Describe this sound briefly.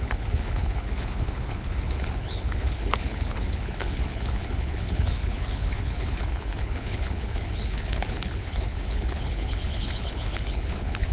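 Strong wind buffeting the microphone as a steady low rumble, with rain falling as scattered light ticks and pattering.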